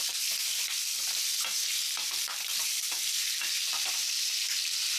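Whole green bullet chillies frying in oil in a stainless steel pan: a steady sizzle, with scattered clicks and scrapes as a wooden spatula stirs them against the pan.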